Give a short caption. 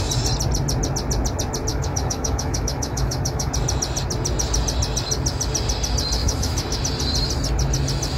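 Cockatiel nestlings begging to be fed: a fast, steady pulsing chitter.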